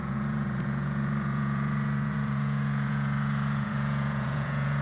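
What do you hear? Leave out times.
Detroit Diesel 3-53 three-cylinder two-stroke diesel of a Prentice 180 log loader running steadily, its engine speed shifting down and back up a few times.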